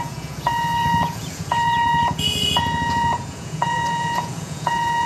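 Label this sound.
crossing buzzer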